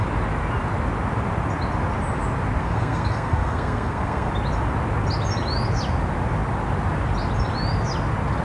Contención Island Day 11 inner east - Walking to the sounds of Contención Island Day 11 Friday January 15th
The Poplars Roseworth Avenue The Grove Stoneyhurst Road West Stoneyhurst Road The Quarry Park
Above the traffic noise of Matthew Bank
two women watch their children play
A man limps slowly by
perhaps anticipating icy steps to come
Blackbirds toss the leaf litter
beneath the ash trees
Small birds move through the trees and bushes
on the other side of the park
North East England, England, United Kingdom, 15 January 2021, ~11:00